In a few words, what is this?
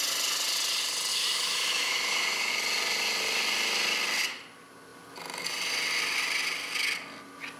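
wood lathe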